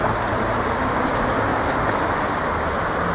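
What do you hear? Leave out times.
Steady city road and traffic noise heard from a bicycle riding in a group of cyclists.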